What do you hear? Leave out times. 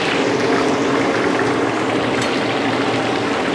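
Garlic and shallots sizzling in a large amount of hot oil.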